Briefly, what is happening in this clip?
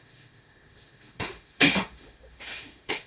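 Cooked pinto beans tipped from a plastic container into a pot of tomato-sauce base.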